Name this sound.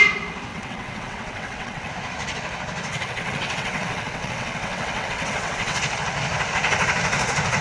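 steam train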